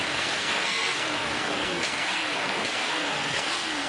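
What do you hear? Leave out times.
Motorcycle engines revving over and over, their pitch sweeping up and down in quick repeated rises and falls.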